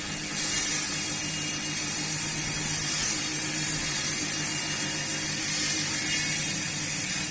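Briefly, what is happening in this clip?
Simple bench-mounted table saw ripping a plank lengthwise. Its blade spins free with a steady whine.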